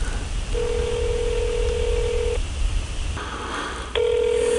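Ringback tone of an outgoing phone call, heard through a smartphone's speaker: two steady rings, each about two seconds long, with a pause of about a second and a half between them.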